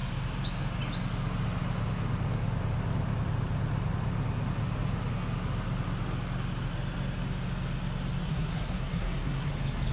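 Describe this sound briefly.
2017 Porsche Panamera Turbo's twin-turbo V8 idling steadily, a low even hum.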